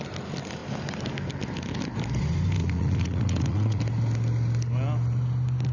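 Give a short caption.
Street noise.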